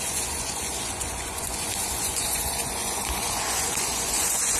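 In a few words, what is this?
dry grass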